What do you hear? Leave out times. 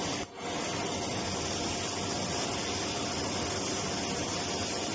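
Electric arc welding on steel.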